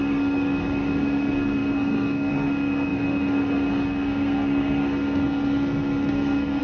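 Airbus A320 jet engines at climb power after takeoff, heard from inside the cabin: a steady hum with many steady whining tones above it over a rushing background.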